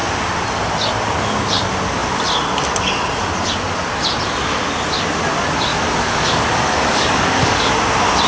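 Steady background noise of a football match crowd and ground, with short high chirps repeating about once or twice a second.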